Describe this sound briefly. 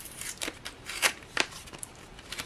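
Irregular light crinkles, crackles and clicks of a small envelope being handled and opened to get a pin out, with a few sharper ticks.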